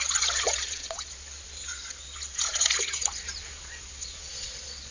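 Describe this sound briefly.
Water poured from a hand splashing and trickling into a plastic tub of water, in two short bursts.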